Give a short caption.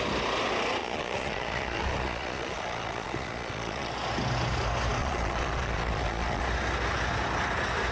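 A bus's diesel engine running, heard from the driver's seat.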